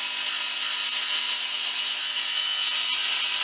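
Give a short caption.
Table saw running steadily while its blade is slowly raised to cut up into the underside of a wooden template held flat on the table.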